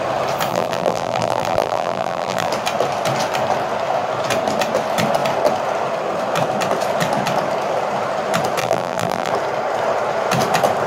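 Hornby TT120 Class 08 model shunter hauling eight coaches along the track: a faint, steady running hum with light, irregular clicking of the wheels on the rails.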